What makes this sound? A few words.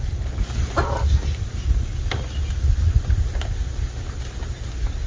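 macaw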